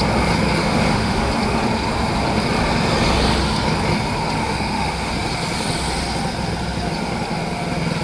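Suzuki Raider R150 Fi's single-cylinder engine running steadily as the motorcycle cruises along a street, with wind and road noise.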